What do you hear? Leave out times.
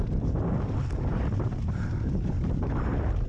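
Loud, steady low rumble of wind buffeting an onboard camera's microphone as a downhill mountain bike descends a rough dirt trail at speed, with tyre noise and the bike rattling over bumps.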